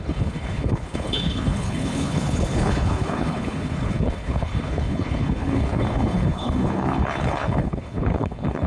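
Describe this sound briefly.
Riding on a moving motorcycle taxi: wind buffets the microphone with loud, rapid flutter, over the hum of the motorcycle's engine and the surrounding road traffic. A few short high beeps sound now and then.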